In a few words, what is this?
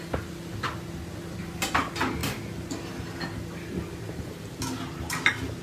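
kitchen utensils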